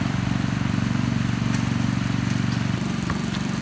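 An engine running steadily with a low, even drone, easing slightly in pitch and level about three seconds in. A faint knock follows shortly after.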